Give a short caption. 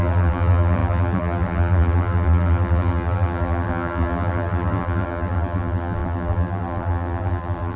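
Twin Pratt & Whitney PW1900G geared turbofans of an Embraer E195-E2 airliner running as it rolls along the runway: a steady, deep rumble that slowly fades as the jet moves away.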